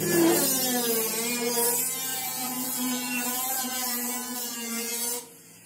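Handheld cut-off grinder cutting into a steel pickup bed floor: a steady whine that wavers in pitch as the wheel loads up, with a hiss over it. It stops about a second and a half before the end.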